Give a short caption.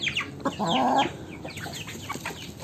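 A flock of young Aseel chickens peeping without a break, in many quick falling chirps, with a few louder, lower squawks among them.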